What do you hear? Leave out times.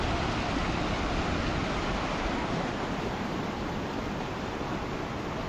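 Muddy floodwater rushing down a rocky gully: a steady, even rushing.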